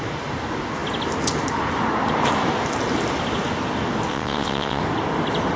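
Steady outdoor background rush that grows slightly louder, with scattered short high chirps of small birds, some in quick runs of three or four.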